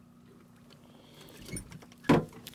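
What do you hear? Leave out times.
Knocks and thumps on a fishing boat's deck and live well.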